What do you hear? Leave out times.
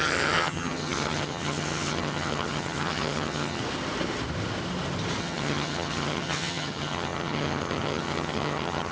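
Steady vehicle and traffic noise.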